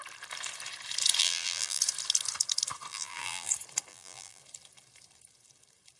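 Ripe strawberries squelching and crackling as a fist slowly crushes them. The sound builds to its loudest about one and a half seconds in, then fades away over the next few seconds.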